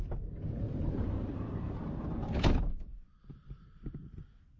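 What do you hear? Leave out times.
Van sliding side door: a latch click.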